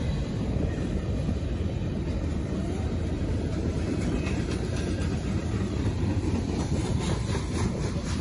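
Freight cars of a CSX train rolling steadily past at a grade crossing, with the clickety-clack of wheels over the rail joints.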